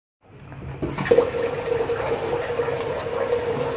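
Single-lever mixer tap turned on, water running steadily into a ceramic bathroom basin. The rush starts about half a second in and fills out about a second in, with a steady tone under the splashing.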